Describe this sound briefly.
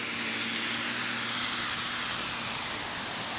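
Mad Max Stage 5 pulling tractor's engine revved up at the line.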